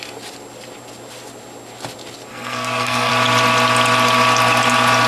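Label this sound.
juicer press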